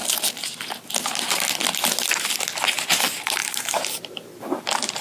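Plastic Pocky snack pack crinkling as it is opened and handled, a dense run of sharp crackles that dies down about four seconds in.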